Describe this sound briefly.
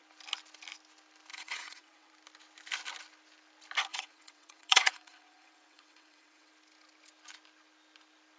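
A run of short, scratchy scrapes and rustles from brush work on a canvas and the handling of painting tools.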